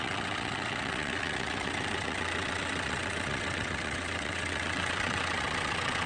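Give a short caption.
Ford 7600 tractor's four-cylinder diesel engine running steadily at low revs.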